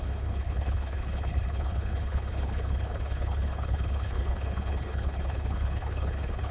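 Helicopter noise, a steady, loud deep drone from the rotor with a faint constant whine above it.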